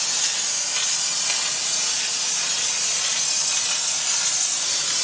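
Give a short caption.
Gas flaming torch of an automatic stone-flaming machine, hissing steadily as it flames the surface of a stone slab.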